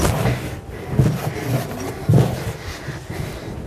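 Hands mixing a stiff sweet-bread dough of flour, butter, eggs and sugar in a stainless-steel trough: soft rubbing and squishing with a few dull thumps.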